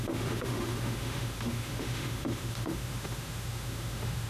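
Light clicks and knocks of a metal instrument enclosure being handled and opened: about half a dozen sharp ticks in the first three seconds, over a steady low hum.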